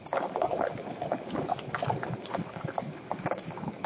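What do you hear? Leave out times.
Gas torch flame playing on a plastic yogurt cup, with irregular crackling and popping as the plastic chars and melts and the yogurt inside bubbles.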